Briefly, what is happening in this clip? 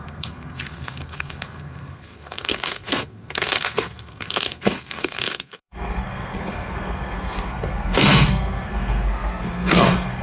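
Slime being kneaded by hand, with scattered clicks and a cluster of crackles.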